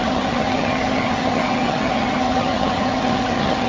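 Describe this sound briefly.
Steady mechanical hum at an even level, like a fan or appliance running, with a constant low tone and a higher tone.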